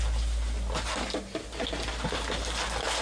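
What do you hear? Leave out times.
A cardboard Bowman Draft baseball card box being opened and its foil-wrapped card packs pulled out and stacked: irregular crinkling and rustling of foil wrappers with scattered light taps of cardboard.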